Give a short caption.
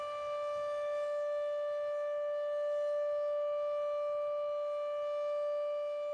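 Sentry 14V outdoor warning siren sounding a steady tone during its monthly test, held at one pitch with only slight slow swells in loudness.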